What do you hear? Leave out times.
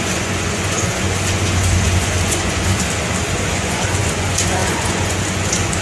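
Masala-coated seer fish frying in hot oil on a flat black pan: a steady sizzle with a few sharp pops and crackles of spattering oil.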